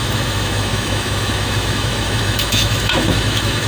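Chicken simmering in thin coconut milk in a large wok: a steady low hiss with a few sharp pops, the loudest about three seconds in.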